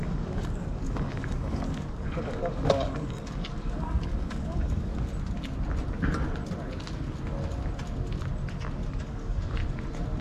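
Footsteps clicking on hard pavement over a low, steady outdoor rumble, with brief voices of passers-by now and then.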